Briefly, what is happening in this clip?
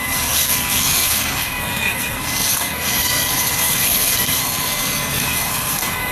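1/14-scale RC hydraulic excavator's hydraulic pump whining steadily while the boom and bucket work, its pitch dipping briefly a few times, over a hiss that swells and fades.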